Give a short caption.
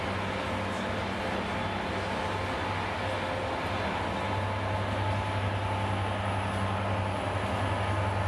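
Class 67 diesel locomotive's two-stroke V12 engine running with a steady low drone as it propels a loco-hauled passenger train past, growing louder as it nears.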